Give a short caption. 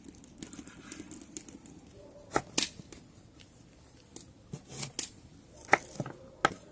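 Chef's knife cutting raw pork into chunks on a wooden cutting board: soft slicing through the meat, broken by irregular sharp knocks as the blade strikes the board.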